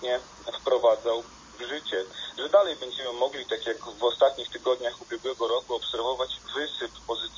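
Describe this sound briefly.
Only speech: a voice from a radio broadcast, talking without pause, with a narrow, telephone-like tone.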